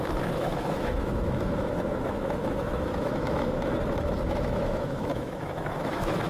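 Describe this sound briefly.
Longboard wheels rolling over asphalt: a steady rumble with a faint hum, broken now and then by short clicks and knocks.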